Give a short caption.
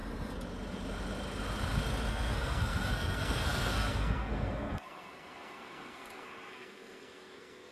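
Audi A8 saloon driving past on a road: engine and tyre noise.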